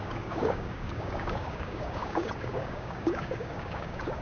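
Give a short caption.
Small wind-driven waves lapping against a lakeshore: many small irregular splashes over a steady low rumble.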